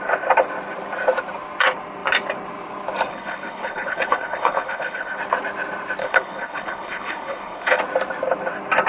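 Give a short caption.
Benchtop drill press boring into a small block of wood. For most of the stretch there are only scattered clicks and knocks as the block is handled and set on the metal table.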